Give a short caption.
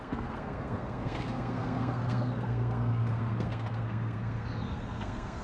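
Road traffic noise with one vehicle passing.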